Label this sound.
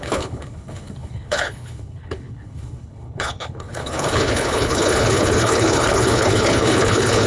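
sewing machine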